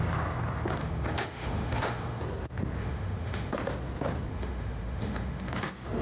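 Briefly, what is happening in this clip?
Skateboard wheels rolling on concrete, broken by a series of sharp clacks as the tail pops and the board strikes and lands on a concrete ledge.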